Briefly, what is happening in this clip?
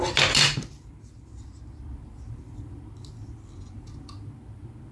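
Hard plastic casing of a Doorsafe 4300 door intercom's outdoor unit being pulled apart and fitted back together by hand: two short bouts of scraping and clicking.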